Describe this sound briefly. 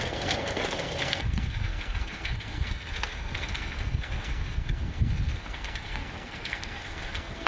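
Scale RC gold-mining trommel running: small electric gear motors and a chain drive turn the steel screening drum and conveyor belt, with dirt and rocks rattling through.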